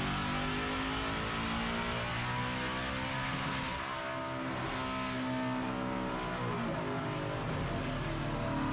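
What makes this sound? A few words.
car engine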